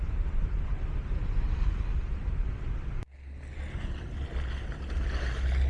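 Low rumble of a boat's engines under wind noise on the microphone, breaking off abruptly about three seconds in and then coming back.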